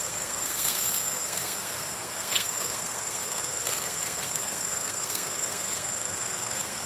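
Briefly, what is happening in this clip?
Insects chirring in a steady, high-pitched trill that pauses briefly now and then.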